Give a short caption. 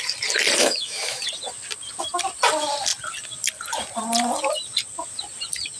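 Chickens clucking.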